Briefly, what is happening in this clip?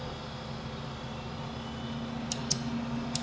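Computer mouse clicking: three pairs of short, sharp clicks, each pair quick, over a faint steady hum.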